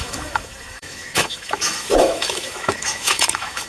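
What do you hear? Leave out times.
A long-handled digging tool strikes and splashes through wet mud and shallow water in scattered knocks.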